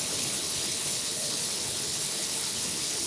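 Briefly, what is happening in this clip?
Steady, loud hiss of steam escaping from a standing steam tank locomotive, North Eastern Railway 0-4-0 tank engine No. 1310.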